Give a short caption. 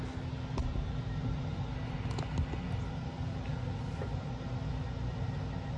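A steady low hum and rumble.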